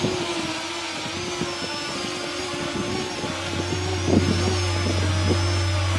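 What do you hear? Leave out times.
Parrot Anafi quadcopter's propellers whining as it flies close by, a steady multi-toned buzz whose pitch wavers slightly up and down as it manoeuvres.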